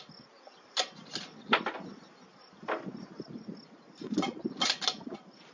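Insects in grassland making a thin, steady high buzz that breaks on and off, with about half a dozen sharp clicks or ticks, the loudest about one and a half seconds in.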